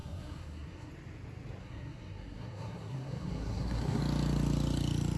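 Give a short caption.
Road vehicles passing on a street.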